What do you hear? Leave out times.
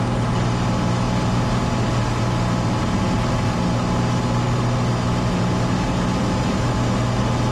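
Small airplane's engine and propeller droning steadily, heard from inside the cockpit.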